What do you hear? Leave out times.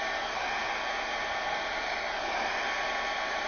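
Small handheld blow dryer running steadily, a constant rush of air with a steady motor whine, blowing wet acrylic pouring paint across a canvas.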